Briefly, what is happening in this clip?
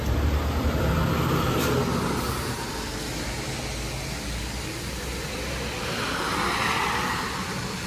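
2006 New Flyer electric trolleybus running, heard from inside: a steady road rumble with a faint motor whine that drifts in pitch. Later come swells of noise that fit tyres on wet pavement as the bus pulls away.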